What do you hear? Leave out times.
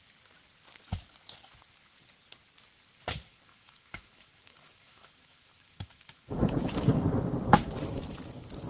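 Dry tree branches snapping with sharp cracks as they are broken off by hand.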